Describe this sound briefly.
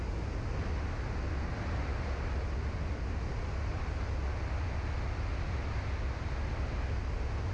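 Steady rush of airflow over a camera mounted outside a single-engine light plane in flight, with the drone of its engine and propeller underneath.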